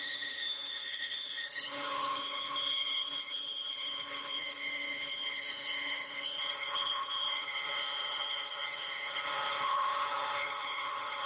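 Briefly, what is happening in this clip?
Handheld electric plunge router running continuously as it cuts around the edge of a round wooden tabletop.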